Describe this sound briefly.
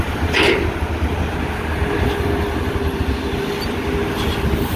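Diesel engine of a Caterpillar tracked excavator running under load with a steady low rumble and a faint even hum.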